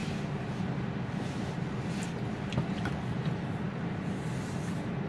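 Steady low hum of background noise inside a stopped Tesla's cabin, with a few faint ticks near the middle.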